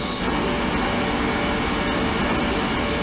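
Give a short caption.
Ultrasonic cleaning tank running, a steady hiss and sizzle from the water over a lower hum.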